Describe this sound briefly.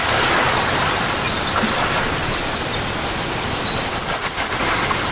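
Small birds chirping and trilling in quick repeated phrases over a steady background hiss.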